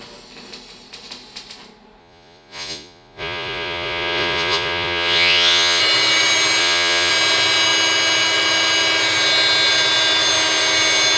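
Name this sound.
lathe sanding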